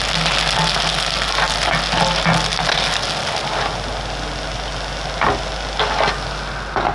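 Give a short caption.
Oiled baguette slices sizzling in an enamelled cast-iron grill pan, with small crackles.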